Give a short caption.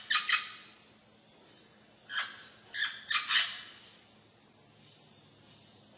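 An Amazon parrot giving short, harsh squawks in quick clusters of two to five.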